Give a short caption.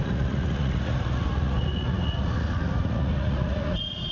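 Busy city street traffic.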